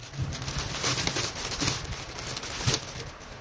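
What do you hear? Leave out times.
Plastic sleeve and card backing handled on a desk: scattered light taps, slides and rustles.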